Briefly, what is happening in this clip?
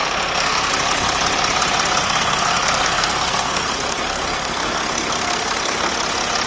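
Mercedes Sprinter 519 CDI's V6 diesel idling steadily with the bonnet open.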